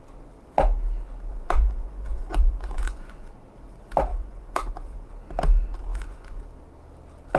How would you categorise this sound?
Sound effects > Objects / House appliances